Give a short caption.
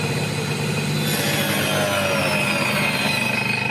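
Angle grinder motor driving the blade of a homemade mini table saw, running with a steady whine.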